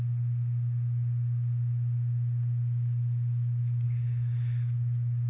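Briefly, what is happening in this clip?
A steady low electrical hum, one unchanging tone with nothing else of note.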